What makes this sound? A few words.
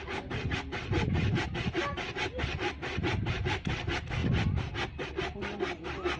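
handsaw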